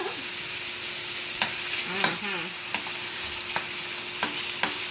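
Diced chicken thighs and minced garlic sizzling steadily in hot oil in a pan, stirred with a wooden spoon that knocks and scrapes against the pan about once a second.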